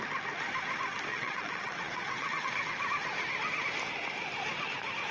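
Steady outdoor background noise: an even hiss with no distinct events standing out.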